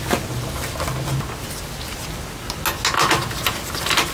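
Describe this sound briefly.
Hand tools at work on a small engine's air filter housing: irregular clicks and light taps of a ratchet wrench and screwdriver on metal and plastic.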